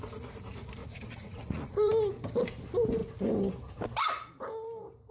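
Golden retriever puppies yipping and barking in short bursts as they play-fight, with one higher yelp about four seconds in.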